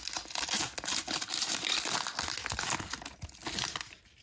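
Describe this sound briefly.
A Pokémon Vivid Voltage booster pack's foil wrapper being torn open.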